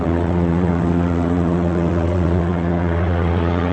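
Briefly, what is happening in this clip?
Diesel engine of a steel cargo barge running steadily under way at close range, its low drone stepping slightly in pitch, over the churn of its propeller wash.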